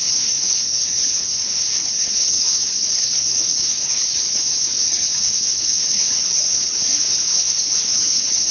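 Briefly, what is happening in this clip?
A steady, high-pitched chorus of insects.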